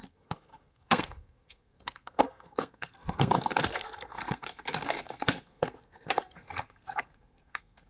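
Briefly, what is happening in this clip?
Scissors snipping at a toy's cardboard-and-plastic packaging, making sharp irregular clicks, with rustling of the box as it is handled and cut.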